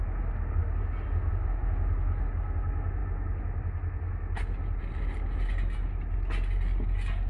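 Steady low rumble of a G26 diesel locomotive idling, with sharp metallic clinks and taps of track bars and tools on the rail and its fastenings starting about halfway through.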